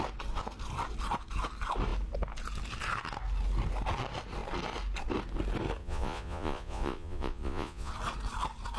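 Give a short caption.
Close-miked biting and chewing of chunks of freezer frost: dense, irregular crunching and crackling, bite after bite.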